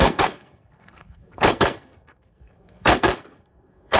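AK-pattern rifle fired as four double taps, each pair of shots a fraction of a second apart and the pairs about a second and a half apart.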